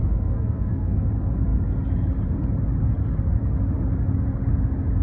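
Marine engine running steadily: a low rumble with a steady hum.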